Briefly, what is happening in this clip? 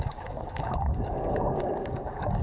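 Underwater sound through an action camera held beneath the sea surface: muffled gurgling and sloshing of seawater.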